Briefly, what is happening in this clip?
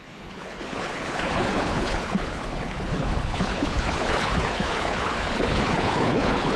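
Small waves of the Baltic Sea washing onto a sandy shore, with wind on the microphone.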